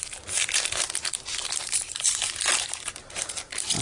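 Foil booster-pack wrapper crinkling in quick, irregular rustles as it is handled.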